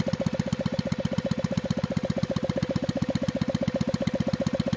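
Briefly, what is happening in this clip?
Rebuilt 110cc single-cylinder four-stroke engine in an old step-through motorcycle, breathing through a pod air filter, running steadily at idle on its stand as it is tested.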